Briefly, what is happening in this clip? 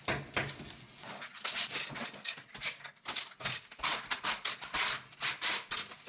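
Plastic tile-leveling clips clicking and knocking as they are handled and slipped under the edges of large porcelain floor tiles.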